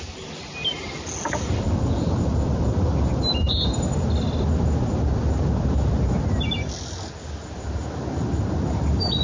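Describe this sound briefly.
Outdoor ambience: birds chirping and trilling in short calls throughout, over a thin steady high insect drone.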